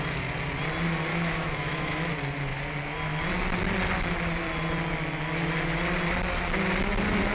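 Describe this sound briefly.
Quadcopter's electric motors and propellers humming steadily, heard from on board.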